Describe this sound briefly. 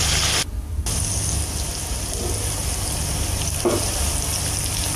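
Masala-coated chicken pieces sizzling steadily as they fry in hot oil in a metal pan, with scattered sharp knocks of a spoon against the pan as the pieces are turned.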